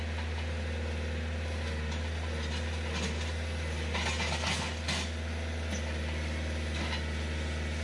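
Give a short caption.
An engine running steadily at constant speed.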